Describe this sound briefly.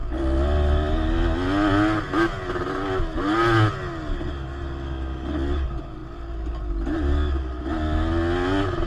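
Dirt bike engine revving up and down over and over as it is ridden along a dirt trail, with a few knocks and rattles from the bike over bumps.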